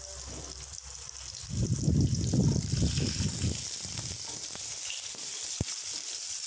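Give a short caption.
Peeled pointed gourds (potol) laid into hot mustard oil in a kadai, the oil sizzling.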